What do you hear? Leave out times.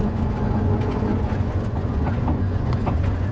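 Engine of a moving road vehicle droning steadily, heard from inside the cabin.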